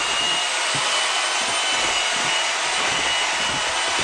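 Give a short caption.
Half-inch DeWalt drill turning a bucket mortar-mixer auger through sand-and-cement deck mud in a five-gallon bucket.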